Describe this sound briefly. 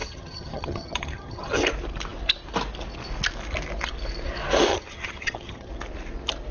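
Close-miked crawfish peeling and eating: boiled crawfish shells cracking and tearing under gloved fingers, wet with sauce. It comes as an irregular series of sharp cracks and clicks.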